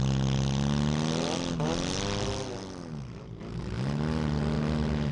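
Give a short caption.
Compact demolition derby car's engine revving hard under load.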